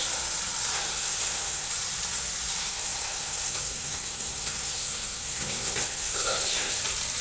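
Cubed brinjal (eggplant) sizzling as it fries in a non-stick kadhai, stirred with a spatula. A few spatula scrapes and knocks against the pan come around five and a half seconds in.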